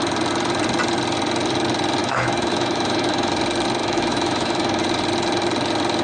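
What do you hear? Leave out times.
Film projector running: a steady mechanical whirr.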